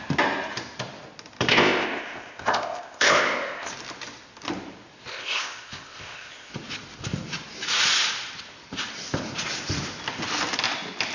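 Plastic push-in retainer clips popping and the trim panel scraping as the rear door panel of a 1997 Buick LeSabre is pried off the door: a string of sharp pops and clicks with short scrapes, the longest scrape about eight seconds in.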